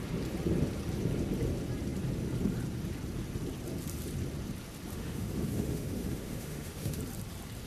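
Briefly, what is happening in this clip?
Steady rain falling.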